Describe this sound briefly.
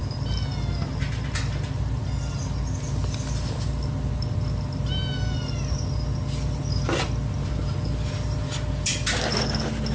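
Kittens mewing repeatedly behind glass.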